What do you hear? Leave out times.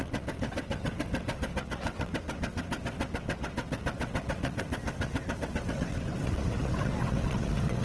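Steam traction engine running under belt load on a dynamometer.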